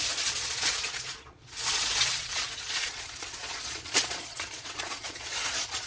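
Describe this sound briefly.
Aluminium foil being handled and crinkled as it is folded and pressed around food.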